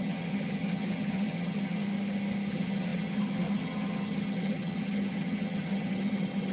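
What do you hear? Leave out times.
Engineer's lathe running with its chuck spinning, a steady hum.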